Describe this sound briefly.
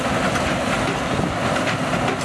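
Fendt 724 tractor's six-cylinder diesel running under load, pulling a New Holland BigBaler 890 large square baler that is working as it picks up and bales straw. The noise is steady.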